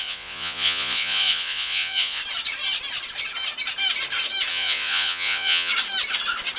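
A flock of zebra finches calling: many short chirping calls overlapping continuously, a little louder near the end.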